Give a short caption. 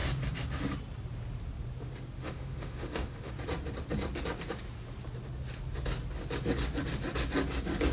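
A small knife cutting the packing tape along the top of a cardboard box, with irregular short scrapes, rubs and clicks as the blade and hands work the cardboard.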